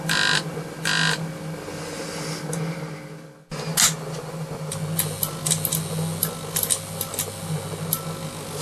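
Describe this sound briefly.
Electrical hum from a worn-out 20 W fluorescent tube and its ballast, broken by short harsh buzzing bursts as the dying tube struggles.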